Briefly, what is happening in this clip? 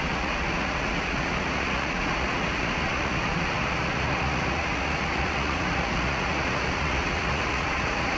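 Steady, even rumble and rush of a ferry's engines and ventilation on its enclosed car deck, unchanging throughout.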